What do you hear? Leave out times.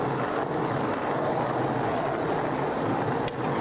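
Skateboard sounds.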